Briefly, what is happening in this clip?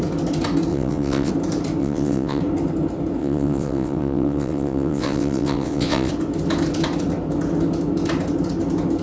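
Typing on a keyboard: a steady run of irregular light key clicks over a faint, steady low hum.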